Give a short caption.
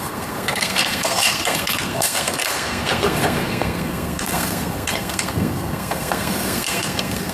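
Small metal parts clinking and clicking irregularly as a solo seat's metal hinge and hardware are handled and fitted onto the motorcycle's seat mounting plate.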